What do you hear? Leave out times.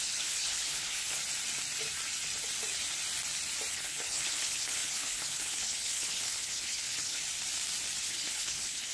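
Rump steak, asparagus and button mushrooms sizzling steadily on a hot ridged grill plate.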